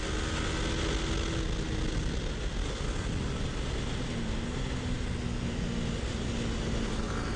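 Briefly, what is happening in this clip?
Motorcycle engine running under way at a steady cruising pitch, with heavy rushing noise from wind and the road.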